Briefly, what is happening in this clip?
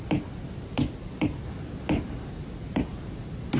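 Apple Pencil tip tapping on an iPad's glass screen: about nine light, sharp taps at an uneven pace, a couple of them in quick pairs, over faint room tone.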